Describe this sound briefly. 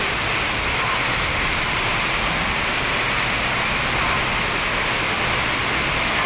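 Steady heavy rain falling, a constant hiss.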